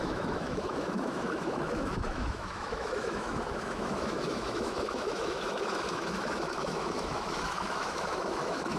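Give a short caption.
Sur Ron Light Bee X electric dirt bike under way on a trail: the motor's whine rises and falls with speed over wind noise on the microphone and tyre and chain noise.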